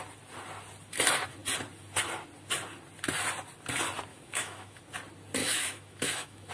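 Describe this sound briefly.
A hand mixing and rubbing a dry flour, semolina and sugar mix with ghee in a plastic bowl.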